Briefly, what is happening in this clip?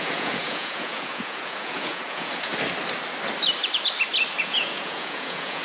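Hot campfire coals and ash hissing steadily as water is poured on them to put the fire out.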